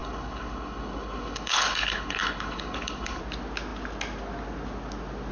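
Plastic Kinder Joy egg snapped open: one loud sharp crack about one and a half seconds in, followed by a couple of seconds of smaller plastic clicks and crackles as the halves are handled.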